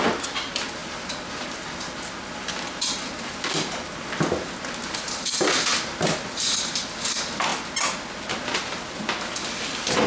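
Six-week-old Vizsla puppies moving and playing in their pen: irregular knocks, clicks and clatter of paws and toys, with a sharp sound right at the start.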